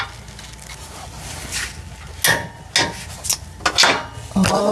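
ICON click-type torque wrench clicking as the exhaust flange nuts reach the set 32 ft-lb: two sharp clicks about a second and a half apart, with lighter ratchet ticks between.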